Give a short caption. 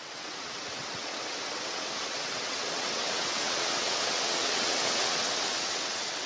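Storm wind rushing through tall pine trees in a hurricane.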